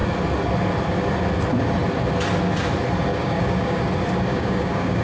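Steady mechanical hum, with a small click a little under one and a half seconds in.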